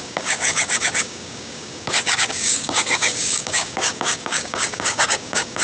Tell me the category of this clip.
Sound effects > Human sounds and actions